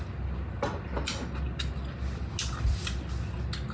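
Someone chewing a spoonful of soup with kale: about half a dozen soft, wet mouth clicks and smacks, spaced irregularly, over a low steady hum.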